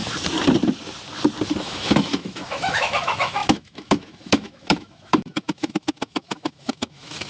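Wooden beehive frames and box knocking and cracking as propolis-glued Hoffmann frames are pried and the box is lifted. About halfway there is a quick run of sharp clicks, roughly four or five a second, for a few seconds.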